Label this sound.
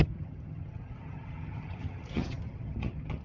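tire unloading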